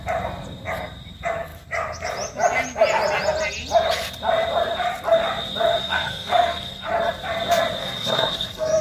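A dog barking over and over, about two to three barks a second.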